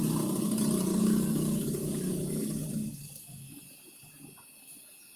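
A steady mechanical hum from a motor or engine, fading out about three seconds in.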